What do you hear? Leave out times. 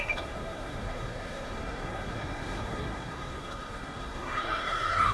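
Calls of young animals.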